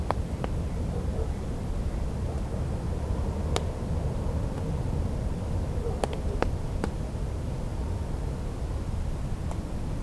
Lithuania, Pakalniai, light rain on fallen leaves